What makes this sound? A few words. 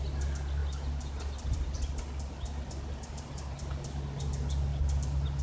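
light aircraft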